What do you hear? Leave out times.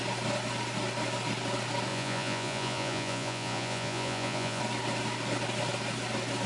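Steady low machine hum with a few constant tones above it, unchanging throughout.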